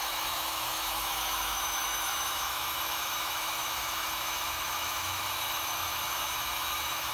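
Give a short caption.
Handheld electric heat gun running steadily: a constant rush of blown air with a steady motor hum, held over wet epoxy resin to spread the white layer into foam-like cells.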